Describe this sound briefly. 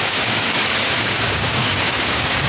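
Steady rain falling on open water, an even hiss of countless drops hitting the surface.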